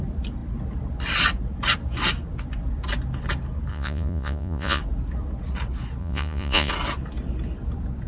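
Plastic spoon scraping and rubbing inside a foam cup of chili: several short, sharp scrapes spread irregularly, the loudest about a second and a half, one and a half, four and a half and six and a half seconds in.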